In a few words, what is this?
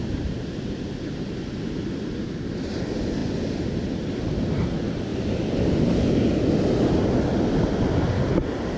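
ocean surf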